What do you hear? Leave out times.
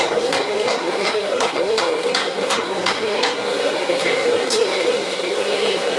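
Hand hammer striking a red-hot bar of mild steel on an anvil: a steady run of blows, some with a short metallic ring, forging a rough knife shape. The blows sit over a steady rushing noise.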